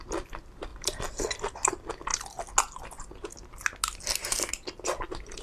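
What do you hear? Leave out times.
Close-miked eating of a spicy raw marinated prawn dish: dense, irregular crunching and cracking of prawn shell with wet biting and chewing.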